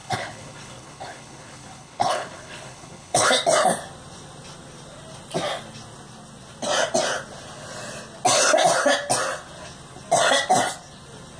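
A woman coughing in repeated bouts: a few single light coughs at first, then clusters of two to four harsh coughs, the loudest bout about three-quarters of the way through.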